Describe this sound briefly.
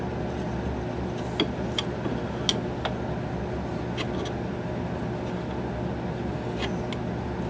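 Fine wood chisel paring and rounding over a wooden rifle buttstock by hand: scattered small cutting clicks and scrapes as shavings come off.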